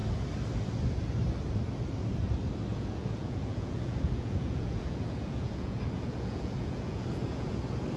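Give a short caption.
Strong wind rushing over the microphone mixed with the rush of storm surf, a loud steady noise heaviest in the low end.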